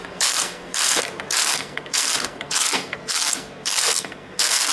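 Small impact wrench (rattle gun) hammering on a three-jaw gear puller's forcing screw in about nine short bursts, the last one longer, as the puller draws a worn tapered roller bearing off a truck PTO shaft.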